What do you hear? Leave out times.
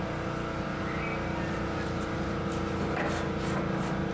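A steady machine hum with a few sharp knocks and clatters of handling.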